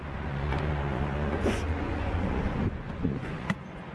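A car engine running close by, a steady low hum under a noisy haze, with a few sharp clicks, the sharpest near the end.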